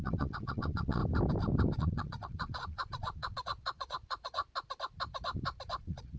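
Chukar partridge calling: a fast, even series of short chuk notes, about six or seven a second, that stops about five and a half seconds in, over a low rumbling noise.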